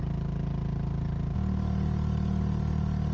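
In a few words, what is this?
outboard motor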